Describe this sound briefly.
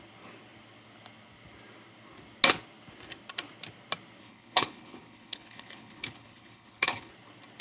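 Scattered sharp metal clicks and clacks as a screwdriver pries the space bar and its mounting brackets out of their pressure-fit slots on an Olivetti Valentine typewriter.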